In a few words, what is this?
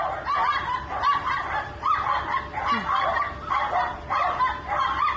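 dog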